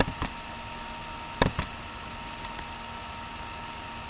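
Computer mouse clicked twice in quick pairs, two double clicks about a second and a half apart, over a faint steady electrical whine and hiss.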